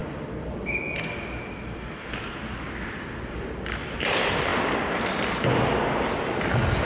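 Hockey game play: a steady rush of noise from the playing surface with scattered knocks of sticks and puck. A brief high tone sounds about a second in, and a sudden, louder burst of scraping noise comes a little past halfway.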